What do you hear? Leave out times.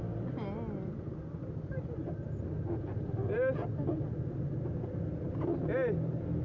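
Steady engine and road noise of a moving Nissan, heard from inside the cab.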